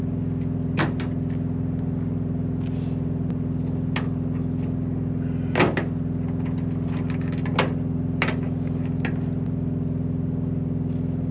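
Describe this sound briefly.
Diesel truck engine idling steadily.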